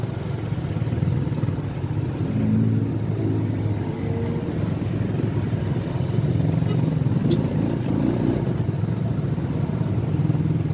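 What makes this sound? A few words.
motorcycle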